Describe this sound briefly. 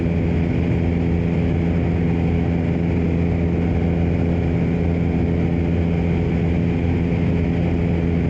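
Piper PA-22 floatplane's piston engine and propeller running steadily in flight, an even drone with no change in pitch, under a constant rush of wind past the float-mounted camera.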